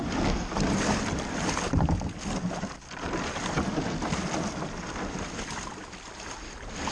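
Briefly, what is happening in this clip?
Kayak paddling: irregular splashes of the paddle blades dipping into the water and water washing along the plastic hull.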